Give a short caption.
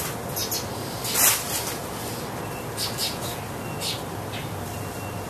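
1986 Hunter Original ceiling fan with an oil-bath stack motor running at speed, a steady low hum. Irregular short hissing whooshes come over it.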